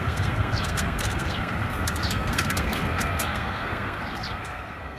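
Small birds chirping in short, quick calls, some sweeping down in pitch, over a steady low rumble and a constant high whine; everything fades down over the last couple of seconds.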